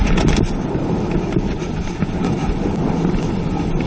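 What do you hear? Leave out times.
Mountain bike riding fast down a dirt trail: a steady rumble of tyres on dirt and buffeting.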